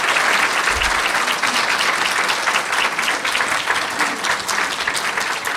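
Audience applauding, a dense run of hand claps that slowly dies down toward the end.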